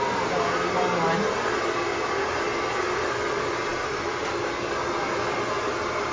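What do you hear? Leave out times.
Steady whir of a small electric motor with a hum, running unbroken.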